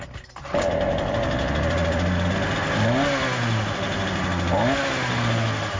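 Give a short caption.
Partner 350S two-stroke chainsaw being pull-started on the choke: several quick pulls of the starter cord.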